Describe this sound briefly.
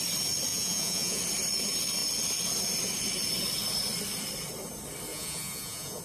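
Sydney double-deck electric suburban train running past the platform.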